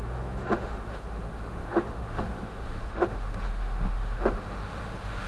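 Inside a moving car in the rain: a steady low road-and-engine hum, with the windshield wipers sweeping the glass and a short knock from the wipers about every second and a quarter.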